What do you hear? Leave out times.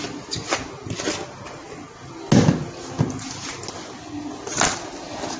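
A spoon knocking and scraping against plastic bowls as flour is stirred into cooked groundnuts: a few separate light knocks.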